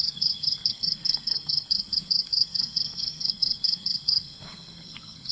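Insect chirping in loud, even pulses, about six a second, breaking off for about a second past the middle and then starting again. A fainter, steady high whine, likely another insect, runs beneath it.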